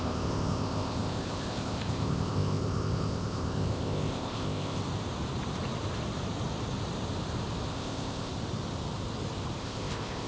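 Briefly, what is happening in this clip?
Steady rushing of river water spilling over a low dam.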